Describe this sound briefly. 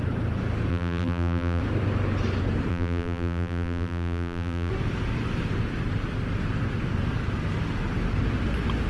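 Motorcycle ridden at light throttle in heavy road traffic, heard from the rider's own camera: a steady low engine drone mixed with road and wind noise.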